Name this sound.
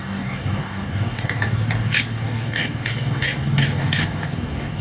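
metal fittings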